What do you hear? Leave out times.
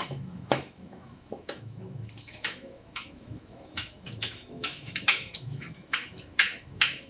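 Eating sounds from two people: chewing and wet mouth noises over spaghetti and fried chicken, with many irregular sharp clicks of plastic forks against plates and paper food boxes.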